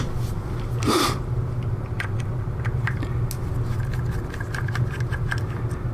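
Small clicks and rattles of plastic and aluminium LED-bulb parts being handled on a workbench, with one louder scraping rustle about a second in. A low steady hum runs underneath.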